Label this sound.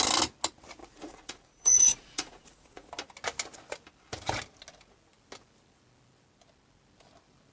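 handling noise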